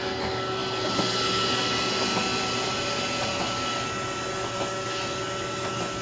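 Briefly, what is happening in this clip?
Roomba robot vacuum running on carpet: a steady motor and brush whir with a thin high whine over it. A few short sharp knocks come through.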